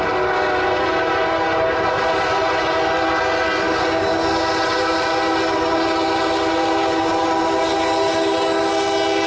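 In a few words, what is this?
freight train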